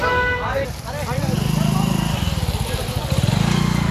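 A motorcycle engine running close by, its low throb growing louder twice, once about one and a half seconds in and again near the end, under the voices of a crowd.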